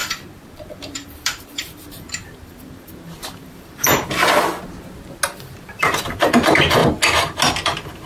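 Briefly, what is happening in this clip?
Wood lathe running while a turning tool cuts the spinning wooden blank: a dense scraping hiss over the motor's steady whine.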